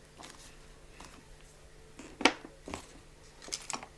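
Paper sheets and board being handled on a desk: light rustling and scattered taps, with one sharp knock about halfway through.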